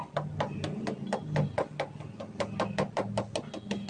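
A fork docking raw pie-crust dough in a metal pizza pan: quick, uneven taps, about four or five a second, as the tines prick through the dough to the pan.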